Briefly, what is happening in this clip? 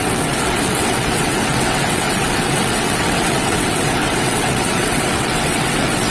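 Beef cubes sizzling in hot fat in a pot as they brown, a steady even hiss.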